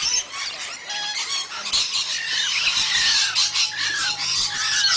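A flock of rainbow lorikeets screeching and chattering: a dense mass of shrill calls, with a run of short, falling calls repeated about every half second from about two seconds in.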